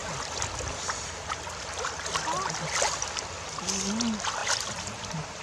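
Shallow river water running steadily, with small splashes and sloshes as hands and legs move through it.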